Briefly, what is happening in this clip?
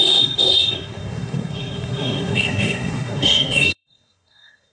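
Street traffic noise with a vehicle horn.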